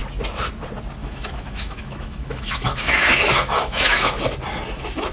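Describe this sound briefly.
Close-miked chewing and lip-smacking of a person eating braised pork knuckle, a string of short mouth noises with a few louder ones.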